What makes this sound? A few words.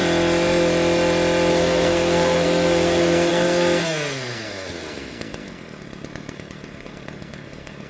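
brush cutter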